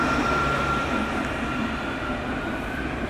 Tours, France - Anatole France station
Recording of the tramways passing by in the Anatole France station, and the Saint-Julien church ringing the hour of the day.